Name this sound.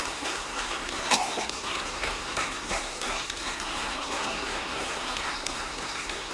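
crowd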